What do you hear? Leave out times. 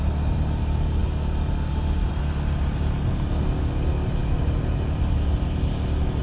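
Honda PCX scooter riding along at a steady speed: the single-cylinder engine drones at an even pitch over a low rumble, with no revving up or down.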